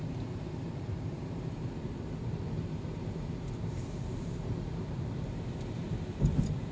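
Steady low rumble of a car driving on a rain-soaked road, heard from inside the cabin, with windscreen wipers running. One louder low thump comes near the end.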